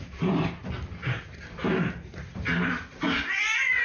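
A dog growling in short bursts, about one every two-thirds of a second, then a high wavering cry near the end.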